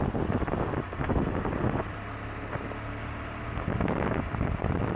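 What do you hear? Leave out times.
Wind buffeting the microphone of a moving motorcycle in uneven gusts, over the steady low run of the bike's engine.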